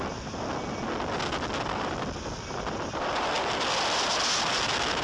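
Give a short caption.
Komatsu PC8000 hydraulic mining excavator's twin diesel engines running as the face-shovel bucket moves, with wind buffeting the microphone.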